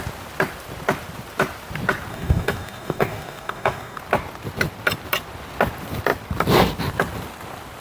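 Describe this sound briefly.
Dry wood being chopped by hand with a blade.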